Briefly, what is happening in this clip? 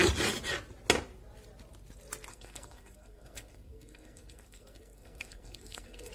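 Artichokes being trimmed by hand.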